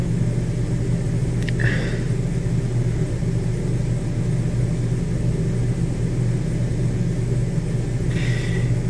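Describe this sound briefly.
A steady low hum and rumble at an even level, with three short high chirps.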